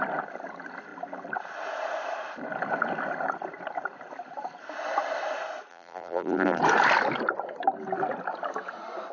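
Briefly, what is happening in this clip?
A scuba diver breathing through a regulator underwater: a hissing inhale.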